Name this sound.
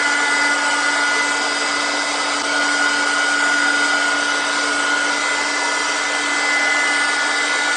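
heat gun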